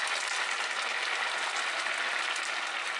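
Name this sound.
boiling pot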